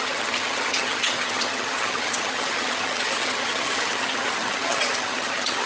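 Light rain falling steadily, with no thunder, and single drops ticking sharply here and there: one louder drop about a second in and a few more near the end.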